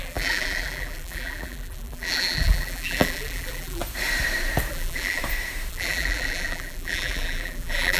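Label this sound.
breathing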